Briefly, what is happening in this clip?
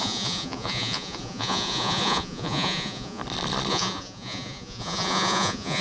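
A sleeping baby snoring through a stuffed-up nose, with one noisy breath after another and a few louder snores; the heavy snoring comes from congestion with a cold.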